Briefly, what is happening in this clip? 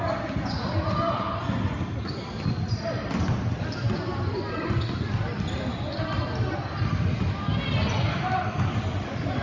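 Basketball game in a large gym: a ball bouncing on the court in scattered knocks, under indistinct calling voices of players and spectators.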